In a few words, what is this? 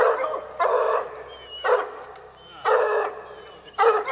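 dog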